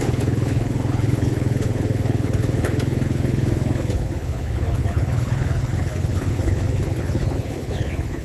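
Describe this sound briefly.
Motorcycle engine pulling an odong odong trolley, running steadily at low speed with an even low drone. People's voices are heard here and there over it.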